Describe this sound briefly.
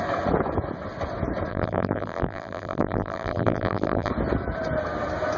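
John Deere 1050C crawler dozer's diesel engine running under load, with a steady rapid clatter and a wavering whine, as its rear ripper shanks tear through rooty ground.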